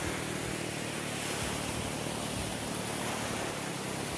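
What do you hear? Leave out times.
Small waves breaking and washing up on a sandy beach, a steady surf noise.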